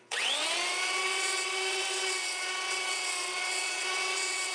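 Cordless die grinder with a small cut-off wheel starting up just after the start, its whine rising quickly to a steady pitch and holding there, with a hiss from the wheel cutting into a steel spacer ring. It is grinding a V into a crack so that the ring can be TIG welded.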